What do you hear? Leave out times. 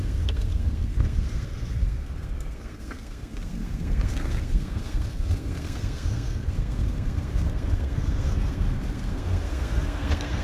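Wind buffeting a GoPro's microphone while a mountain bike rolls along a snowy trail: a steady low rumble with a rushing haze over it.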